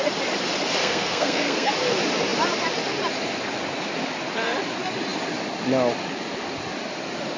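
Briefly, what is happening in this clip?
Steady rushing of surf on a beach.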